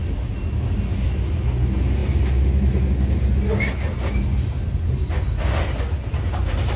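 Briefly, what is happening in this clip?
Loaded coal train's steel wheels rolling over the rail as a string of open-top coal cars passes close by.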